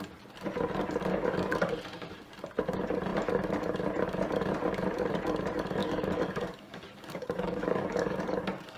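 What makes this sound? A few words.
stick blender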